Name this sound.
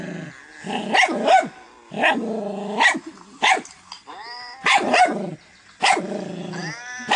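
dog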